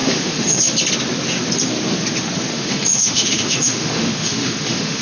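Hummingbirds giving high, squeaky chattering chips: two short rapid runs, about a second in and again around three seconds in, with a few thin single chips between.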